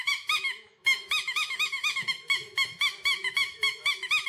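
Bicycle bulb horn squeezed over and over, a quick run of short squeaky honks, about four a second, each rising and falling in pitch, with a brief pause about a second in.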